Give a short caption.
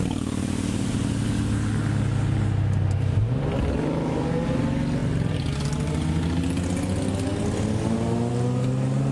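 Infiniti G sedan's V6 engine heard from inside the cabin, its pitch rising and falling as the car accelerates and shifts.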